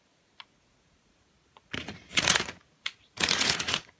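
A clear plastic bag around a model kit's parts runner crinkling and rustling as it is handled, in two loud bursts in the second half. A couple of faint clicks come before them.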